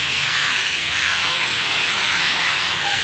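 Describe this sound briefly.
A large flock of birds gathered in a treetop, all calling at once: a dense, unbroken mass of overlapping chirps.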